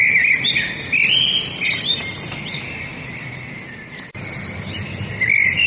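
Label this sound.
songbird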